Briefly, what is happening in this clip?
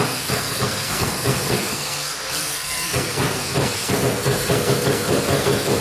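Electric angle grinder cutting into an old upright piano, running loud and steady under load with a harsh hiss.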